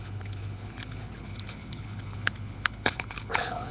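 A trim panel remover prying a crankshaft position sensor out of the engine block, working it free of the O-ring that holds it in its bore. A few short, sharp metal clicks come in the second half, over a steady low hum.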